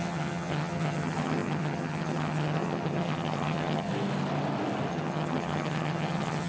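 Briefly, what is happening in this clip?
Several demolition derby cars' engines running and revving hard together, loud and continuous.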